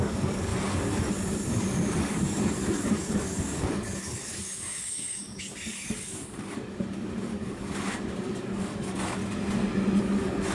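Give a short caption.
Loaded freight spoil wagons rolling past at speed behind a Class 66 diesel: a steady rumble of steel wheels on rail, with rapid clickety-clack as the bogies cross rail joints.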